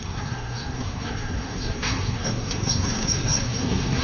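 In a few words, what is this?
birds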